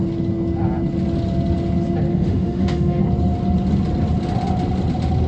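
Class 377/6 electric train's traction motor whining inside the carriage over the low rumble of the running gear: two steady tones, the upper one rising slightly in pitch from about four seconds in as the train gathers speed. The motor noise sounds dodgy and pretty broken; the rider is not sure whether something needs lubricating or tightening.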